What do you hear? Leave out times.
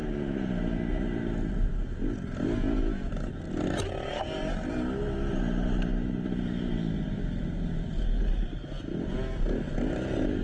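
Motocross bike engine racing, revving up and falling back over and over through the gears and corners.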